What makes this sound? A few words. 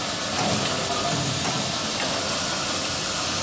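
gilding machine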